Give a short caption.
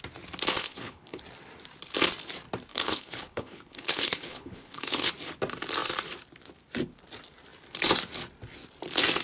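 Hands squeezing and kneading green slime.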